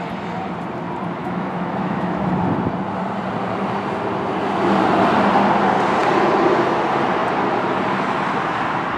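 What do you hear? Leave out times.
Street traffic of semi trucks and cars: diesel engines running and tyres on the road.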